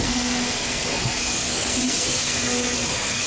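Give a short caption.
LVD hydraulic press brake powered up, its hydraulic pump unit running: a steady hiss.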